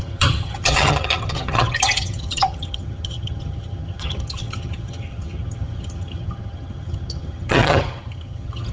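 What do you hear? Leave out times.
Water dripping and splashing in a pot of crown conchs in a stainless sink, with small clicks of a metal pick against the shells as the meat is picked out, and a faint steady hum underneath.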